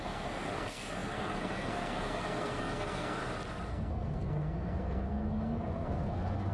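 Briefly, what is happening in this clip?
A bus engine running.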